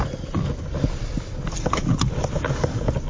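Irregular clicks and soft knocks of a small codling being unhooked by hand on the floor of an inflatable boat, over a steady low rumble.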